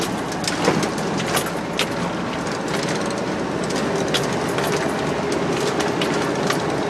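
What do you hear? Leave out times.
A vehicle driving on a gravel driveway, heard from inside the cab.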